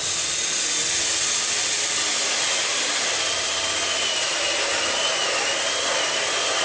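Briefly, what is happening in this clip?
Cordless drill turning a bi-metal hole saw, boring the knob hole through a hollow-core interior door.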